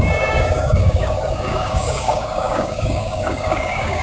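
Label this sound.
truck engine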